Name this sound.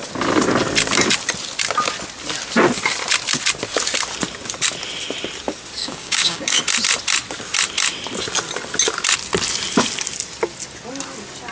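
dough mixing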